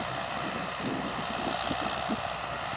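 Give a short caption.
John Deere 5820 tractor's diesel engine running steadily under load as it pulls a Parmiter cultivator through the soil.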